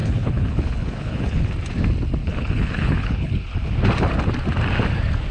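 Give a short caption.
Wind buffeting the action camera's microphone as a mountain bike descends fast, with a steady rumble and rattling knocks from the tyres and frame over grass and a rough dirt trail.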